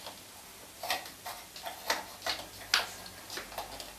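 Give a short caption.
A 6-watt LED bulb being screwed into a clip-on lamp's socket by hand: scattered small clicks and scrapes.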